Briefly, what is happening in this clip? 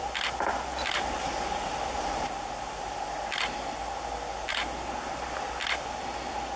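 Robust Woodpecker knocking its bill on a tree trunk.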